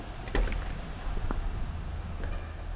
aachen, former steel factory
inside the facory hall - stepping up an old steel, narrow steel stairway and openig a queeking door
soundmap nrw - social ambiences and topographic field recordings